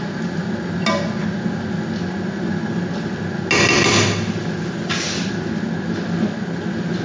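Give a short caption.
Metal pots and kitchen utensils clattering and clinking in scattered bursts, three louder clatters well apart among several lighter clinks, over a steady low hum.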